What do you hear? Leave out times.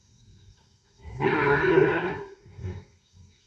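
Heifer in a difficult labour mooing.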